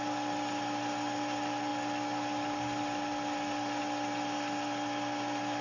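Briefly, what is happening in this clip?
Electric sewing machine motor running steadily at speed, spinning the bobbin winder to wind thread onto a bobbin; a constant whine with no change in speed.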